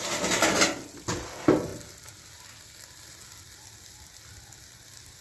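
Fish sizzling in a wire grill basket over hot charcoal: a few louder rushes of noise in the first two seconds, including two sharp ones close together, then a faint, even sizzle.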